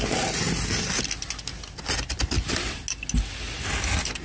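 A cardboard shipping box being handled and its flaps pulled open: cardboard rubbing and scraping, with several light knocks and rattles from the boxes packed inside.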